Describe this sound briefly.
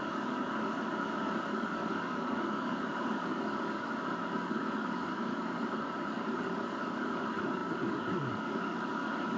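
Vertical milling machine cutting a slot with a carbide end mill under heavy load: a steady machining drone of the spindle and motor, with the cutting noise of the tool.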